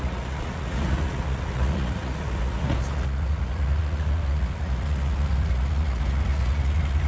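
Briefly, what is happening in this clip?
Ford Transit camper van's engine running while driving, heard from inside the cab as a steady low drone.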